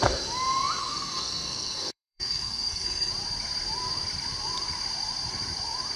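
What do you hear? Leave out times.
Tropical rainforest ambience: a steady high-pitched insect drone.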